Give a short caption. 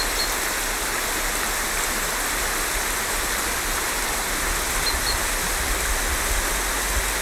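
Shallow river rushing over stony riffles: a steady, unbroken rush of water.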